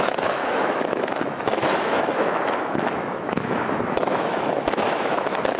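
Fireworks crackling: a dense, steady crackle with many sharp pops scattered through it, starting suddenly just after the start.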